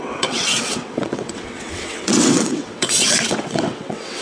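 Kitchen knife clicking and scraping on a cutting board, then chunks of cut carrot clattering into a stainless-steel mesh strainer basket in two bursts, about two and three seconds in.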